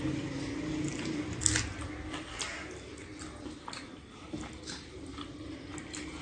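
Close-up eating sounds: a person chewing rice and fish curry, with small wet mouth clicks and fingers squishing food on a plate. The sharpest click comes about one and a half seconds in, over a faint steady hum.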